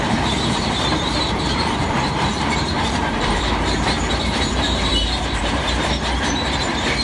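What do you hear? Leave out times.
Crawler bulldozer at work: its diesel engine drones steadily while the steel tracks squeal and clank.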